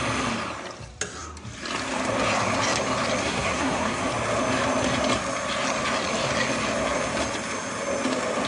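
Hand-held immersion blender running in a stainless steel pot, puréeing pumpkin soup. It drops off briefly between a half and one and a half seconds in, then runs steadily again.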